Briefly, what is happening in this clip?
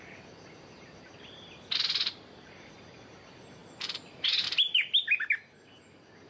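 Bulbul calling from a decoy cage.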